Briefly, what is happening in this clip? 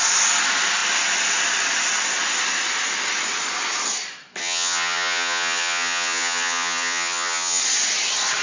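Handheld garment steamer with a brush head hissing as it puts out steam onto fabric.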